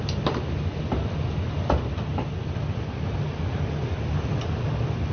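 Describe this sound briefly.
Busy shop background noise: a steady low rumble with scattered light clicks and knocks of tableware, such as a spoon against a bowl and plates on a steel counter.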